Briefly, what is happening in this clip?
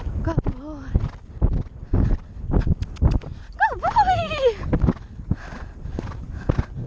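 A horse's hoofbeats drumming on turf at speed, with wind rushing over the helmet-camera microphone.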